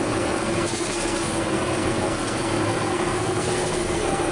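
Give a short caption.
Super stock pulling tractor's turbocharged diesel engine idling steadily, with a steady tone running over the engine noise.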